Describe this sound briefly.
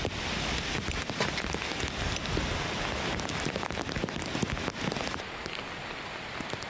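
Heavy rain falling, a dense steady patter of drops.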